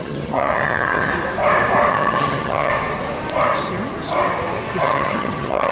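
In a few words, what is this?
dog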